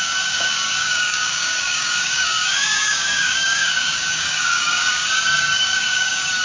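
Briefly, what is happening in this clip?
Mini RC quadcopter's tiny motors and propellers whining steadily in flight, the pitch wavering up and down as the throttle is adjusted.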